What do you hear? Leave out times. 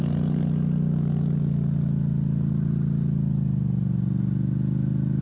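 Polaris Sportsman 1000 ATV engine chugging along at low speed.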